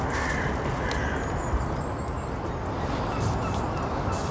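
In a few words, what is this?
crow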